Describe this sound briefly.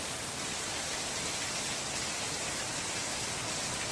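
Heavy rain pouring steadily onto leaves, plants and ground, an even hiss with no letup.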